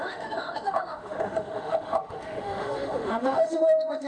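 Actors' speech through stage microphones and loudspeakers, carrying on throughout.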